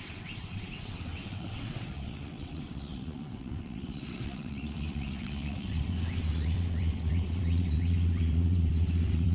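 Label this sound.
boat motor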